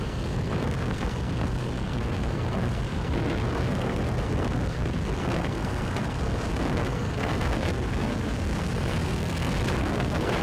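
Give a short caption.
Steady wind rush over the microphone with the low hum of a motorbike engine, riding along at a constant pace.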